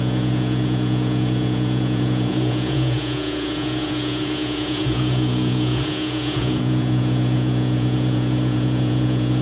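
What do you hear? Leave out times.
Greenworks 2000 psi pressure washer starting up and running steadily, its spray hissing into the surface-cleaner tray washer.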